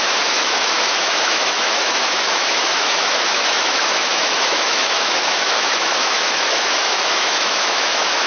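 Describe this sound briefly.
Steady rain falling on pavement: an even, unbroken hiss of dense drops.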